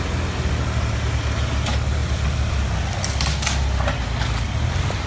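Compact hydraulic excavator's diesel engine running, a steady low rumble, as it clears felled trees and brush. A few sharp knocks come about two seconds in and again around three and a half to four seconds.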